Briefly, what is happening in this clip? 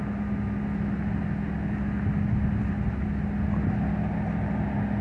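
Steady mechanical hum of idling machinery, holding one low pitch with a faint higher tone above it.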